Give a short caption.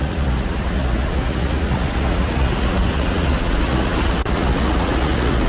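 Mountain stream rushing over a small waterfall.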